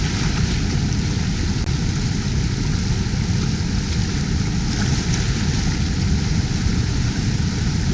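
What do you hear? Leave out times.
Steady rush of whitewater from a river rapid and waterfall, a dense unbroken noise strongest in the low end.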